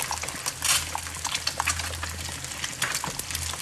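Eggs frying in oil in a pan, sizzling and crackling, while a spatula moves among them, with two louder sharp sounds about a second in and near the end.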